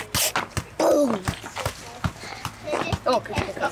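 A football being kicked and bouncing on tarmac: a series of short, sharp thuds at uneven intervals, with brief bits of voices.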